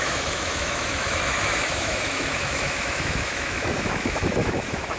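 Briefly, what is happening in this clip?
Diesel engines of a concrete mixer truck and a truck-mounted concrete pump running steadily while concrete is fed into the pump.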